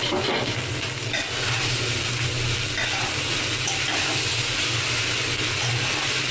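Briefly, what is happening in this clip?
Fried vegetables, chicken and egg sizzling in a metal pan as boiled rice is tipped in and stirred through with a metal spatula: a steady sizzle with a few scraping strokes against the pan.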